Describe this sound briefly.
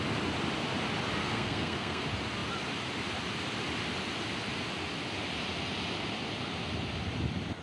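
Sea surf breaking and washing up a sandy beach: a steady rush of waves.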